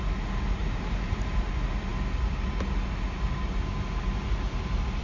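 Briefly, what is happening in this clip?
Steady cabin noise of a Boeing 717-200 taxiing: a deep, even rumble from the rear-mounted engines at taxi power and the airframe rolling, with a faint steady whine.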